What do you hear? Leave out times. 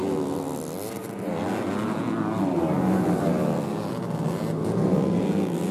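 Several modified underbone motorcycles racing on a dirt grasstrack, their engines revving up and down and overlapping as the bikes accelerate, shift and pass.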